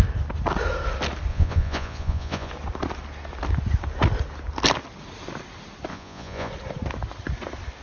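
Hiking footsteps crunching on loose rock and gravel on a dirt trail, at an uneven walking pace, with a low rumble in the first half.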